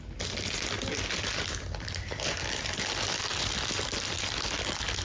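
Clear plastic packaging bag crinkling and rustling as a grooming attachment in it is handled and unwrapped, a continuous crackle of many small crinkles.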